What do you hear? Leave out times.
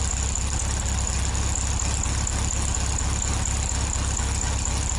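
Car engine idling steadily close by: a loud, even low rumble with a thin high whine over it.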